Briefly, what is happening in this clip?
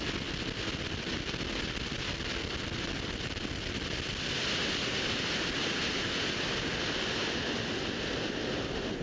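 Race car engine running hard at speed, with heavy wind noise on the microphone; the engine pitch rises and falls as the car accelerates and slows through the corners.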